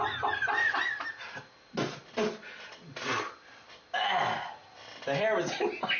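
A man laughing in a quick run of short bursts, followed by a few scattered short vocal sounds and exclamations.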